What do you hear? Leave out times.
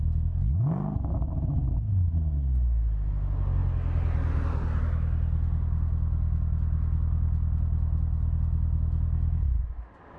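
Jaguar XFR-S's supercharged V8 idling steadily, recorded close to the exhaust tip.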